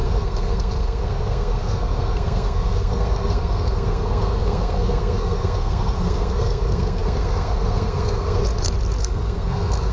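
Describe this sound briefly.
Wind buffeting a GoPro's microphone on a racing bicycle at speed: a loud, steady low rumble.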